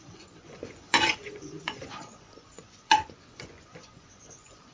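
A perforated steel skimmer stirs carrot pieces in milk in an aluminium pressure cooker, with about four sharp metal clinks against the pot among faint scraping.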